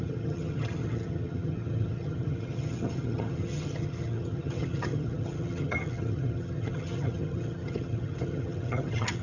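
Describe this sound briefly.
Kitchen knife slicing and chopping brown mushrooms on a bamboo cutting board.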